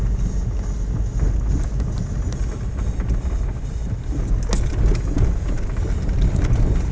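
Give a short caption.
Car cabin noise while driving over a rutted, broken-up road: a steady low rumble of engine and tyres.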